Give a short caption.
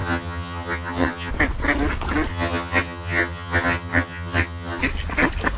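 A flock of ducks quacking without pause, many short calls overlapping each other.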